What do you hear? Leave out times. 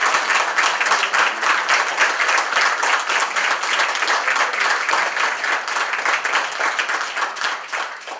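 Audience applauding.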